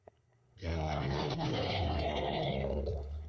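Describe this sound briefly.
A bus's diesel engine running.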